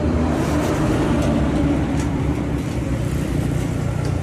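Steady low mechanical rumble of a running motor or engine, swelling slightly partway through and easing near the end.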